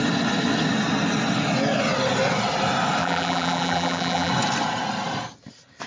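Handheld gas-cartridge blowtorch burning steadily while heating a refrigerant pipe joint on a freezer compressor to unbraze it. The flame noise cuts off suddenly near the end, followed by a few light clicks and knocks.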